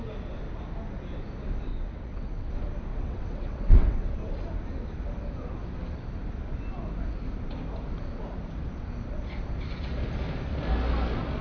Station entrance, Zoom H4n+ Soundman OKM II